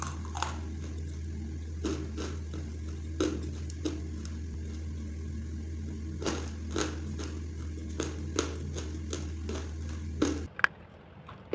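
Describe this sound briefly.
Close-miked biting and crunching of dry Hyderabadi khadi clay chunks: a run of sharp, irregular crisp crunches.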